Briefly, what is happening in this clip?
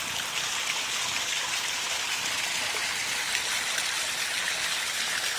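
Small garden-pond waterfall splashing steadily over rocks into the pond, a constant running-water sound.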